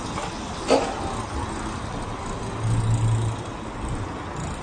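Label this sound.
traffic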